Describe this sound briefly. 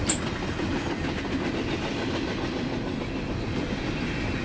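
Steady rumble of a railway carriage in motion, heard from inside the compartment.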